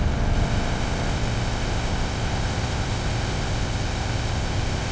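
Loud, steady electrical buzz: a low hum with a stack of overtones and a hiss over it, unchanging throughout.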